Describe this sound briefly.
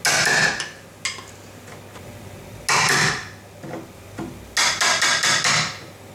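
Hammer tapping a wood chisel to cut out the latch recess in the edge of a timber door.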